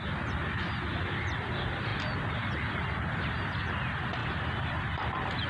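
Outdoor ambience: a steady low rumble and hiss, with small birds chirping now and then. Two sharp clicks come about four and five seconds in.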